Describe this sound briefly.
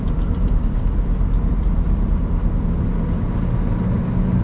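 Scania semi-truck's diesel engine running as the truck drives, heard inside the cab: a steady low drone whose pitch shifts a little a few times as speed changes, over low road rumble.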